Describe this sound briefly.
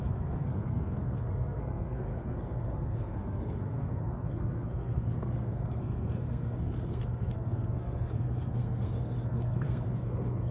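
Insect chorus.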